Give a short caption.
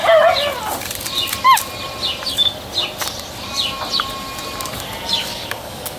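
Small birds chirping over and over, in short falling notes.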